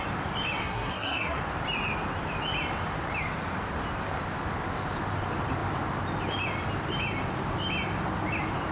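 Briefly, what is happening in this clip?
St. Croix River water rushing steadily.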